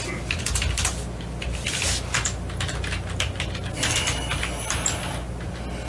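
Typing on a computer keyboard: a run of quick, uneven key clicks.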